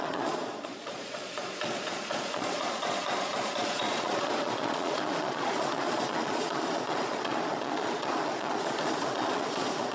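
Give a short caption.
Dense, rhythmic rattling and clicking from Aztec dancers' percussion.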